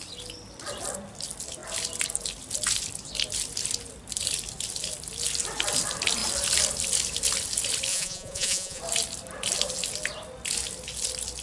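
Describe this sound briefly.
Water splashing and sloshing in a plastic tub as leather boots are dunked and moved in it, with water spilling over the rim.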